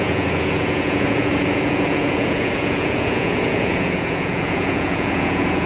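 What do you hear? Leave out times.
A machine engine running steadily inside the tunnel: a loud, even drone with a low hum that does not change.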